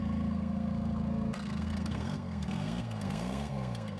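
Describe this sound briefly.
Small Mercury tiller kicker outboard idling steadily, just after firing up on its push-button electric start.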